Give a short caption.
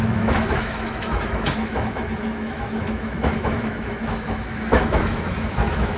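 Hankai Tramway's 1928 Kawasaki-built wooden tram running, heard from the cab: the hum of its nose-suspended traction motors and gears over the rumble of wheels on the rails.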